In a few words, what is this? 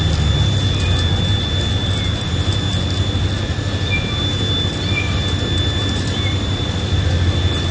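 background hum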